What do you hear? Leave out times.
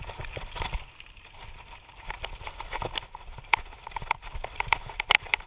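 Lapierre Spicy full-suspension mountain bike descending a rough gravel trail: tyres crunching over stones, with the bike clattering and knocking on the bumps. The clatter is busiest in two rough stretches.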